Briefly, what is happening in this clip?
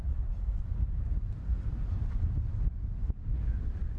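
Wind buffeting an outdoor microphone: a heavy low rumble that rises and falls in gusts, with a faint steady hum underneath for part of the time.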